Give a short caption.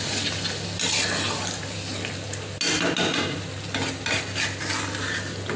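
Metal spatula stirring chicken curry in an iron kadai, with irregular clinks and scrapes against the pan over a faint sizzle of the simmering gravy.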